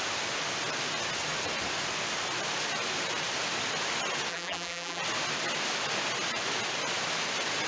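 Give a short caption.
Heavy rain falling steadily, an even dense hiss.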